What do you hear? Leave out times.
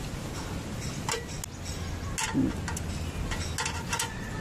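Irregular sharp metallic clicks, about nine in all, from a small hand socket wrench turning bolts on a motorcycle top-box mounting plate and its metal bracket, over a steady low rumble.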